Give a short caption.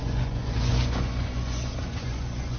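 Jeep Wrangler's engine running low and steady as it crawls slowly down a rough dirt trail.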